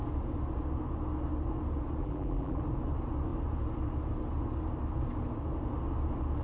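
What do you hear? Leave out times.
Steady rumble of a car driving at highway speed, heard from inside the car, heaviest in the deep bass.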